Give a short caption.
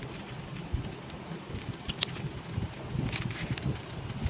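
Glossy photocards being thumbed through by hand: faint, irregular clicks and flicks of card edges against one another, over a low steady hum.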